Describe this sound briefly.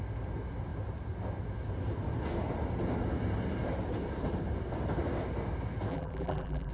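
Running noise of a Hankyu 1300 series electric train with Toyo IGBT-VVVF traction equipment, heard on board: a steady rumble of wheels on rail under a few constant whining tones, with no rise or fall in pitch. The rail noise gets louder and rougher.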